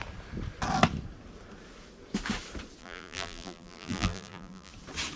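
A handful of light knocks and rustles, the loudest about a second in, from someone moving around and handling the pop-top camper's canvas and fittings.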